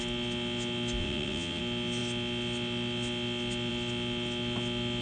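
Steady electrical mains hum at a very low level, with faint, irregular light ticks a few times a second.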